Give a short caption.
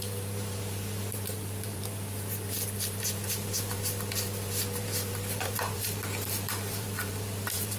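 Small irregular clicks and ticks of a hand screwdriver driving the last screw into the plastic base of a waving lucky cat.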